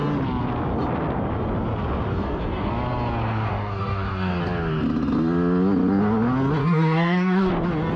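Fantic 125 two-stroke motocross bike engine revving up and down repeatedly as it is ridden round a dirt track, heard from on the bike. Just after nine seconds the sound cuts out briefly and comes back as a steadier engine note.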